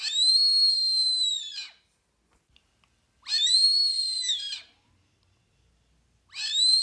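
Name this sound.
duck call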